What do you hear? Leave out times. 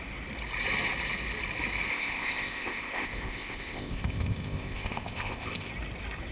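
Kayak being paddled through light chop.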